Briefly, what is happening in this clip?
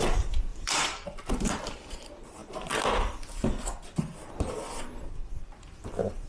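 Cardboard shipping box being opened by hand: packing tape ripped off and cardboard flaps scraped and handled, in irregular rasps and rustles.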